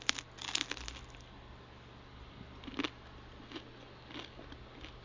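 Crunching as a person bites into and chews a fried spot prawn head. There is a cluster of crisp crunches about half a second in, then scattered single crunches as the chewing goes on.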